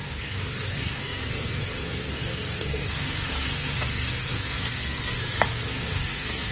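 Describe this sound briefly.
Carrot, onion, chikuwa and chikuwabu pieces sizzling in oil in a frying pan, a steady hiss.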